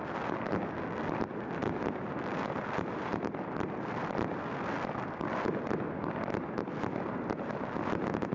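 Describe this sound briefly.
Fireworks crackling and popping without a break: a dense, loud crackle full of sharp pops.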